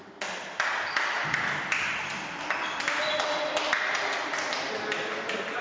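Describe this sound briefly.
Table tennis balls clicking off bats and bouncing on tables, with many short ringing pings from several matches in a hall.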